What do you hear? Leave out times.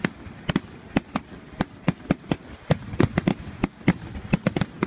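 Fireworks display.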